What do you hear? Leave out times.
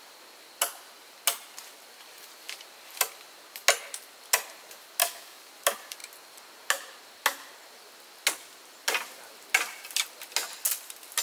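Wood being chopped by hand.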